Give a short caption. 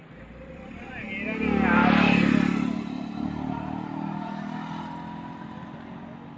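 A motor vehicle passing on the road.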